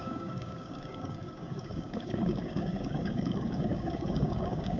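Underwater sound on a coral reef: a steady low rumble of water with faint scattered clicks.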